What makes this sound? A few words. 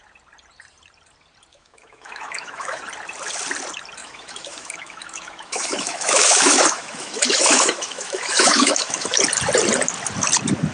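river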